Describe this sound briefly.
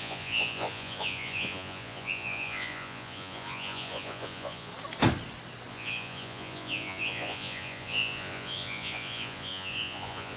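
A large flock of ducklings peeping constantly, many short high calls overlapping.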